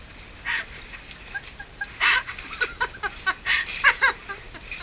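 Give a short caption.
Water squelching and spurting out of the legs and boots of a flooded drysuit as the wearer steps in it.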